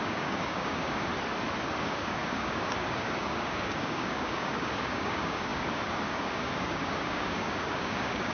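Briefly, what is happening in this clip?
Steady rush of a fast whitewater river, an even hiss with no breaks.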